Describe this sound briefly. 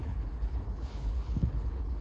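Steady low rumble of a train departing through the rail yard.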